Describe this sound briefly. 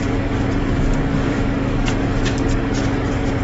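Trading cards being handled and put into a clear plastic sleeve: faint scattered clicks and rustle over a steady low hum.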